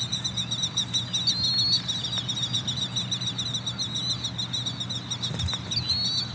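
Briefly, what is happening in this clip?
Morning pasture ambience.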